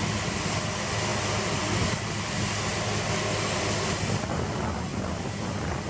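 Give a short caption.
New Holland CX 860 combine harvester running steadily with a low engine hum while unloading grain through its auger into a trailer.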